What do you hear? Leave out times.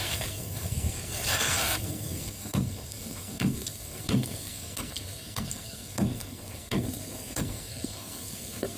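A kukri blade slicing through sheets of paper with a few soft swishes.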